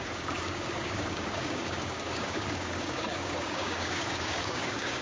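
Water lapping and trickling around a small boat moving through floodwater, over a steady low hum.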